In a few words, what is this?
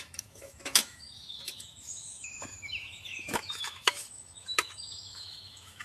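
birds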